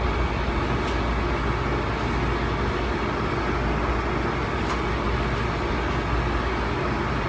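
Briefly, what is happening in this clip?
Steady low rumbling hum of household background noise.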